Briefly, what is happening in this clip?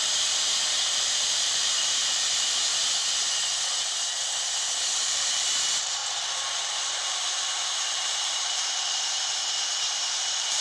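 Sawmill band saw cutting lengthwise through a long timber: a steady high whine over the hiss of the blade in the wood.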